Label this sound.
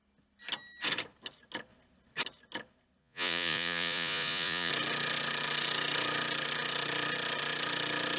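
impact wrench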